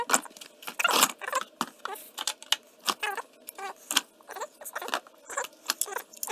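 Hard plastic ATV body panels clattering and knocking against each other as they are handled in a cardboard box: a quick, irregular run of light clicks and knocks.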